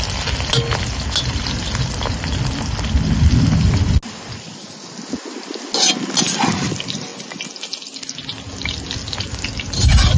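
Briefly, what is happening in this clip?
Sliced red peppers sizzling as they stir-fry in a hot steel wok on a wood-burning cast-iron stove, with a metal slotted spoon clanking and scraping against the wok.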